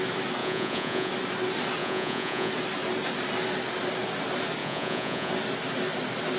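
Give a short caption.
PFM Hurricane flow wrapper feed system running: a steady mechanical noise with a constant tone, a hiss that comes and goes, and an occasional sharp click.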